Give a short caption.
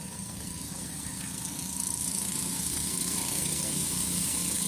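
Outdoor ambience with a steady low hum like a distant engine.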